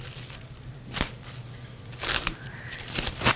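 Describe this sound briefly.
A sheet of plastic cling wrap being handled and crumpled, giving irregular crinkling crackles throughout.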